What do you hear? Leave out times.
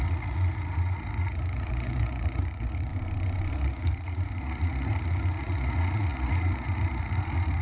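Steady low rumble of wind on the microphone mixed with the hum of a knobby mountain-bike tyre rolling on asphalt while riding.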